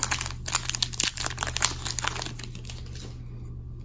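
Foil trading-card pack wrapper crinkling and rustling as the pack is opened and the cards are pulled out, dying away about three seconds in.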